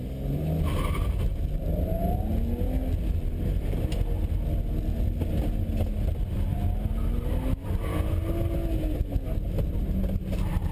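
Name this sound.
car engine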